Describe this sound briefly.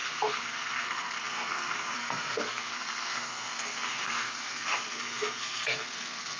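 Day-old cooked rice with egg and vegetables frying in a wok with a steady sizzle while it is stirred with a wooden spoon, with a few short scrapes and knocks of the spoon against the pan.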